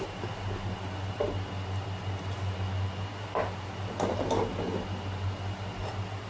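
Wooden spatula scraping and knocking in a nonstick wok as the cooked stir-fry is scooped out, with one sharper knock about three and a half seconds in. A steady low electrical hum runs underneath.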